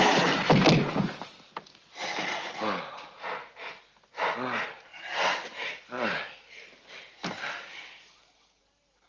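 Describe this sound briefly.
A man's strangled, choking vocal sounds.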